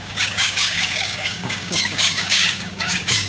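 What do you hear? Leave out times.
A colony of monk parakeets squawking and chattering at their communal stick nest.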